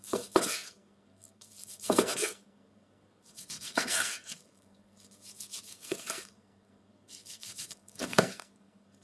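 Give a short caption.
Kitchen food-prep sounds: a few knocks, a long stretch of crackling noise, and a short crinkle of aluminium foil being opened around a cooked steak.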